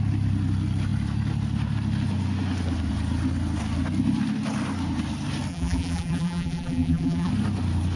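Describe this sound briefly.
Rock-crawler truck's engine running under load as it climbs over boulders, its revs rising and falling.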